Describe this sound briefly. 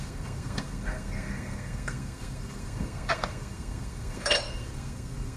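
Scattered metallic clicks and clinks of a reusable hydraulic hose end fitting being twisted onto the hose in a bench vise.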